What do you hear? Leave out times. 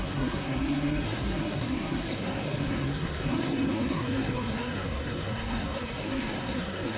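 EHT EHPS 20-60 hydraulic press brake running, its hydraulic pump humming steadily as the upper beam slowly lowers under CNC control. There is also a faint high steady whine.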